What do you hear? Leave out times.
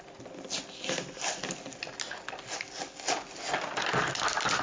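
Stiff plastic blister packaging of a toy pack crackling and clicking as it is twisted and pried at by hand, in a run of short, sharp crackles.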